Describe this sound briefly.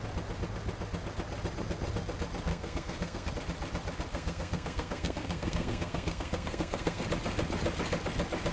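Steam traction engine running under belt load, driving a threshing machine, with a fast, even beat of exhaust chuffs.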